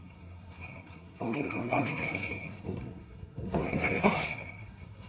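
A spaniel detection dog shifting about on a drinks-fridge shelf, bumping cartons and bottles with light clinks and rustles in a few short bursts, over a faint steady high whine.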